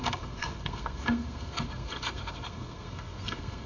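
A few faint, short clicks and light scratches of a steel toggle link being handled and set into a lever-action rifle's brass frame, mostly in the first two seconds.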